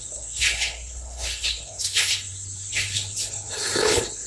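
A single sip from a coffee mug about four seconds in, the loudest sound. Short, faint, high chirps repeat about twice a second over a low steady hum.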